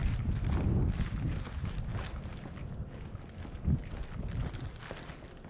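Footsteps on a concrete driveway and sidewalk, with wind rumbling on the microphone and a single thump about three and a half seconds in. The sound slowly gets quieter.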